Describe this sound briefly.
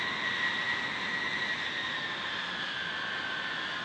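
B-52H bomber's eight TF33 turbofan jet engines running at taxi power, a steady loud jet whine with high tones that slide slightly lower at times.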